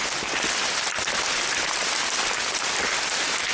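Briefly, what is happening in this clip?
Steady rain falling on the forest, an even hiss with scattered sharper ticks of drops.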